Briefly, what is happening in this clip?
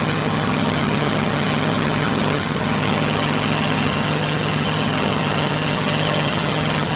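Small gasoline engine running steadily, driving a homemade bandsaw while a wooden board is fed through the blade.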